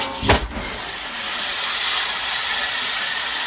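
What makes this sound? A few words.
fire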